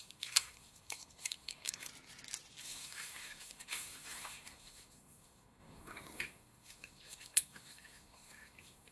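Plastic packaging crinkling and rustling as small accessories are handled, with sharp clicks of small plastic parts. A denser rustle runs from about one and a half to four and a half seconds in, and the loudest click comes near the end.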